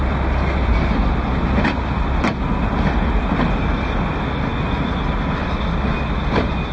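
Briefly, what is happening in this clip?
Narrow-gauge passenger train running along the track, heard from on board: a steady rumble of the coaches' wheels and running gear, with a few sharp clacks, some in pairs, as the wheels cross rail joints.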